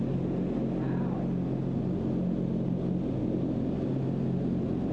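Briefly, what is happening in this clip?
Indoor vertical wind tunnel in full operation: a loud, steady rush of air from below with a constant low fan hum.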